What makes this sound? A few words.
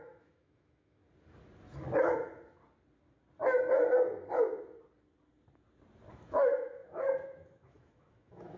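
dog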